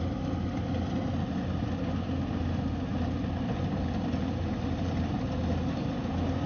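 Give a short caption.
Engines of rice-harvesting machines, a combine harvester and a tracked grain carrier, running steadily as one constant low drone.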